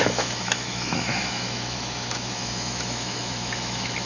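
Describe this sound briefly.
Scattered clicks and knocks of a phone logic board being set into metal board clamps and the holder arms adjusted, over a steady hiss and low hum.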